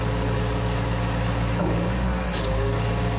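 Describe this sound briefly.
Yanmar Vio50 mini excavator's diesel engine running steadily while its hydraulics work the arm and tilting hitch.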